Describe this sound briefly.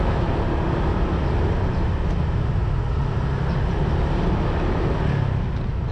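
Motorbike on the move: steady engine and road noise under a heavy low rumble.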